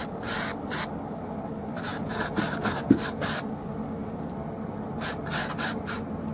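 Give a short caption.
Large flat bristle brush scrubbing oil paint onto a textured canvas.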